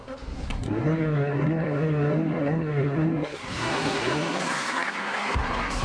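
Honda Civic Type R engine revving high and held, dipping for a moment about halfway before climbing again. Tyre noise swells in the second half as the car slides in a drift.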